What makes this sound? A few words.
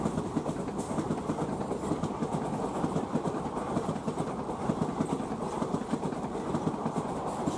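train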